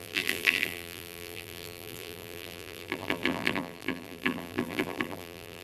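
Steel spoon stirring and scraping soaked basmati rice in a clay pot, in two bouts of quick strokes, the second longer, over a faint steady sizzle from the pot on the heat.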